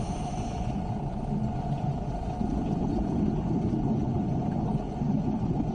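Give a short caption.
Scuba diver breathing through a regulator, heard underwater through the camera housing.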